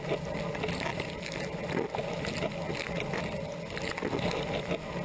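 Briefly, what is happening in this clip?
Dishwasher on a rinse cycle, heard from inside the tub: water jets from the rotating spray arm spatter over the rack and the camera.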